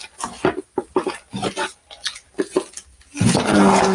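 Scattered light clicks and taps of a cardboard box and its contents being handled, then a short vocal sound near the end.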